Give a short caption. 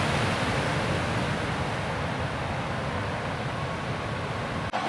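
Steady roar of big surf and wind buffeting the microphone.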